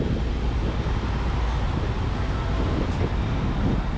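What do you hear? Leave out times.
Wind buffeting the microphone: a loud, gusty low rumble that does not let up.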